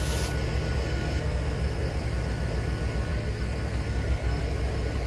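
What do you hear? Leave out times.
Freight train rumbling steadily.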